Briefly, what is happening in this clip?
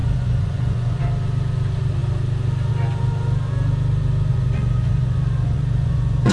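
Renault Twingo Cup race car's engine running steadily at low revs as the car rolls slowly, heard from inside the stripped cabin.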